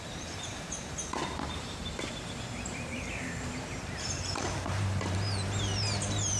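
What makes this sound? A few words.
tennis ball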